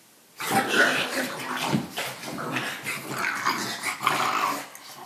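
Two pugs growling while they play-fight, starting suddenly a little under half a second in and stopping near the end.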